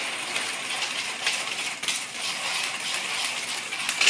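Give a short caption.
Marbles rattling and clicking inside a small red plastic holder as it is worked over a tile floor.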